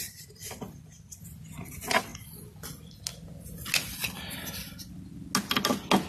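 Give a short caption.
Irregular small clicks and scrapes of a hex-bit driver turning bolts out of a push mower's plastic rear housing, with the loosened bolts handled by fingers.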